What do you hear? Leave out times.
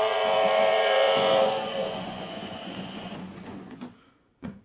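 Small electric motor of a toy ship buzzing steadily.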